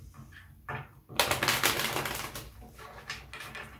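A deck of tarot cards being shuffled by hand: a dense run of rapid card flicks about one and a half seconds in, lasting about a second, with a few scattered flicks around it.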